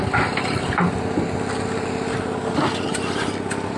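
Boat engine running steadily, with two short knocks, about one and three seconds in.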